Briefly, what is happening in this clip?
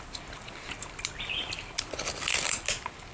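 People chewing and biting into whole roast chicken close to the microphone: many short crunches and smacks of skin and meat.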